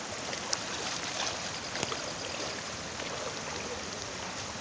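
Steady rushing of a river in flood, its muddy water running over the submerged banks, with a couple of light clicks.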